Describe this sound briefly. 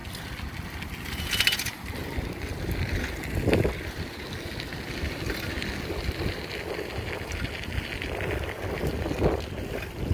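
Wind rushing over a phone's microphone while riding a bicycle, a steady low rumble.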